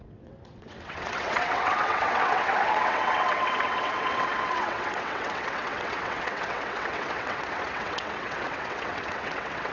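Large arena crowd applauding at the end of a speech: the clapping starts about half a second in, builds quickly and holds steady, easing off slightly toward the end.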